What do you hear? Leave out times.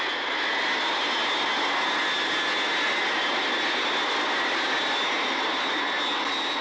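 Jet airliner engines running with a loud, steady roar and high whine, as for a take-off.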